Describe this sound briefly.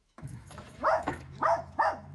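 A few faint taps.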